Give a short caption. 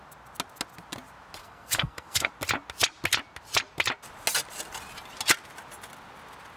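Close-up handling sounds of small metal stove parts and mica sheets on a wooden workbench: rubbing, scraping and many sharp clicks and taps.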